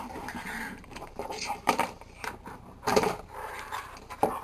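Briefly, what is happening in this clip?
Hard plastic toy fence panels being handled and fitted into their plastic base pieces: light rustling with several sharp plastic clicks and knocks.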